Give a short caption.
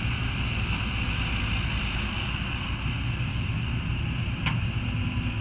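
Caterpillar 312B hydraulic excavator's diesel engine running steadily while it digs and loads soil.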